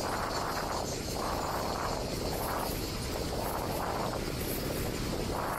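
Wind and rolling noise from riding a bicycle, a rushing hiss on the camera's microphone that swells and eases about once a second, over a faint steady insect chirring.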